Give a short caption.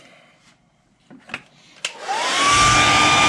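Handheld hair dryer switched on.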